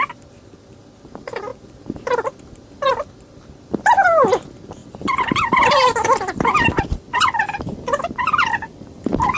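A series of short, high-pitched vocal calls, several sliding down in pitch, with a denser run of calls in the second half.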